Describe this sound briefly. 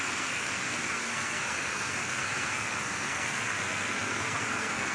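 Rain falling steadily, an even, unbroken hiss.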